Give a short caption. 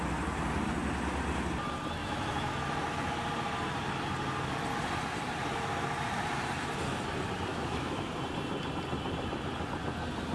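Shantui crawler bulldozer's diesel engine running steadily under load while pushing soil, its pitch rising and falling now and then.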